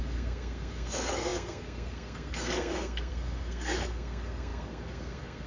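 A person slurping cold soy-milk noodles (black-bean kongguksu), three hissing slurps a second or so apart, the second one the longest, over a steady low hum.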